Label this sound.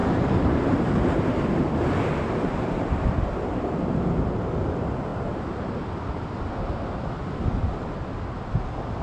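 ocean surf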